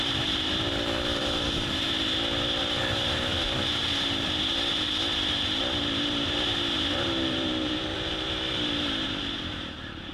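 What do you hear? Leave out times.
Yamaha TT-R125's small single-cylinder four-stroke engine with an FMF exhaust, running under load as the bike is ridden.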